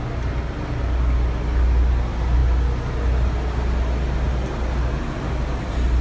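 A river sightseeing boat's engine drones steadily inside the passenger cabin, a deep hum under a wash of running noise. Near the end a sudden, louder rush of wind on the microphone comes in.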